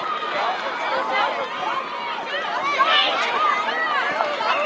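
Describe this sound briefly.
Indistinct, overlapping chatter of spectators and players at an outdoor youth soccer game, many voices at once with no single clear speaker.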